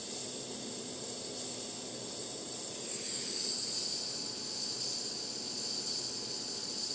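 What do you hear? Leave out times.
Steady hiss of a small butane torch flame heating the thermoelectric generator's hot plate.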